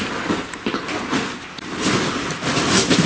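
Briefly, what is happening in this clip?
Footsteps crunching on gravel: several hikers walking.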